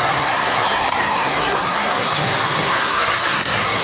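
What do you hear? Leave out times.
Indoor volleyball rally in a large hall: ball hits.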